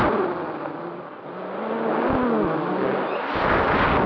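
Racing quadcopter's brushless motors and propellers, heard through the onboard camera's microphone. The motor sound cuts off abruptly as the throttle is chopped, leaving a quieter rush of air with low wavering motor tones, then comes back loud as the throttle is punched up again about three and a half seconds in.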